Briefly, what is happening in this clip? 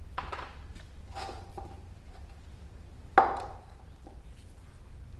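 Plastic gallon jug of epoxy resin and plastic mixing cups handled on a wooden workbench: a few light knocks and clatters.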